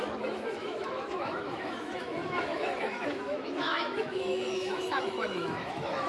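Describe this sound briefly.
Crowd chatter: many voices talking at once in a large gym.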